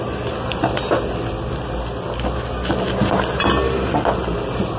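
Knife and fork clinking and scraping against a metal baking pan while a baked dish is cut. A few faint scattered clicks, the loudest a little after three and a half seconds.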